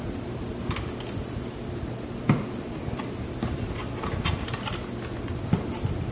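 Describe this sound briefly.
Scattered light clicks and ticks from a dual-GPU graphics card being handled and pried at with hands and a screwdriver as its stuck cooler is forced.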